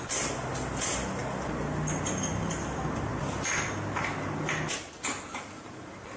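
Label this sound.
hand tools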